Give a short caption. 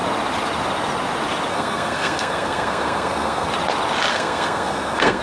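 Steady outdoor airport noise, an even hiss of distant engines and air.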